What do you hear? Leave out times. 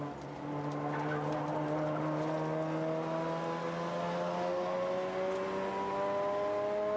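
Mazda's engine heard from inside the cabin, pulling under throttle on track.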